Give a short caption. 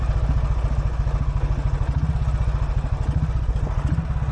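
1943 Royal Enfield WD/CO's 350cc overhead-valve single-cylinder engine running under way, a steady exhaust beat whose note changes a few times as engine speed shifts.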